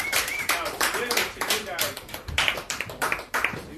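A small audience clapping and calling out at the close of a stand-up set, the clapping thinning out near the end.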